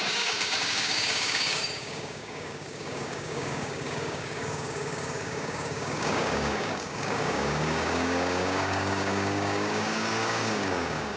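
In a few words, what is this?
scooter engine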